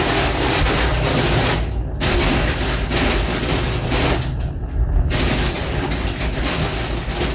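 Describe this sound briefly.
Glass electric kettle heating water, a steady hiss and rumble that swells as the water nears the boil, with a couple of sudden brief dips in level.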